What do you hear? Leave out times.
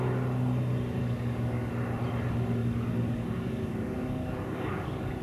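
Cessna 210L's piston engine and propeller giving a steady low drone as the plane comes in on approach to land, gear down.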